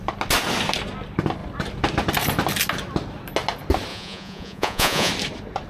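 Gunfire on an outdoor shooting range: a string of sharp gunshots at uneven intervals, the loudest about half a second in, again near one and a half seconds and near four seconds, with fainter shots mixed in between.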